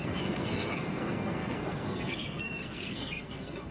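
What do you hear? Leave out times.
Rubber balloons squeaking as they are twisted into balloon animals: many short, high squeals that bend in pitch, scattered irregularly over a steady low background rumble.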